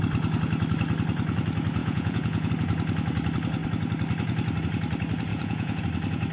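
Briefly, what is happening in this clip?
Kubota two-wheel hand tractor's single-cylinder diesel engine chugging steadily under plowing load, growing slowly fainter as it pulls away.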